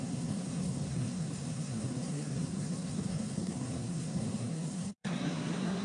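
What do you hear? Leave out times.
Fast-flowing muddy floodwater rushing in a torrent, a steady loud rushing noise, cut by four brief drops to silence.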